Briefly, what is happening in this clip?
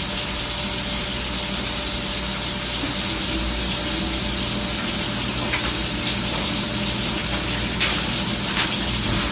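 Kitchen tap running steadily as water is drawn to fill the pot of peanuts.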